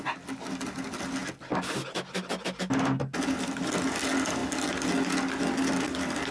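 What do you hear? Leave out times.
A 35 mm Forstner bit turned by hand with a ratcheting handle, boring a hinge-cup hole in melamine-faced particleboard: a rapid run of ratchet clicks and cutting scrapes.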